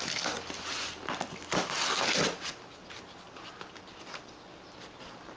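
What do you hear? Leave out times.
Packing tape being peeled and torn off a cardboard shipping box, with the box scraping and rustling as it is turned over.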